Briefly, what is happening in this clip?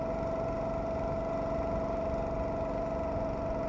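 Small engine of a homemade motorized rail cart running at a steady speed as the cart rolls along the track: an unbroken drone with a constant high tone over it.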